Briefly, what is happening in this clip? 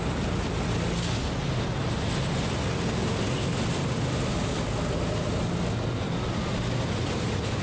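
Kart engine running at racing speed, recorded onboard, its pitch shifting a little as the kart goes through the laps, with wind buffeting the microphone.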